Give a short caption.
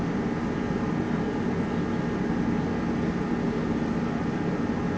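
A steady mechanical hum with several held tones, unchanging throughout.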